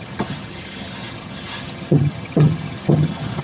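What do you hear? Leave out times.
Scattered knocks and clicks from hands working heavy battery cables and their terminal connections.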